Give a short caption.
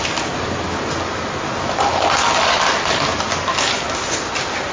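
Kitchen handling sounds.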